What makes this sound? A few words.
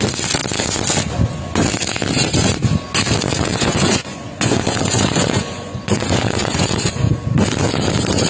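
welding arc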